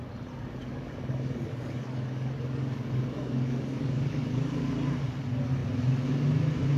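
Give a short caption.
A motor vehicle's engine running with a steady low hum.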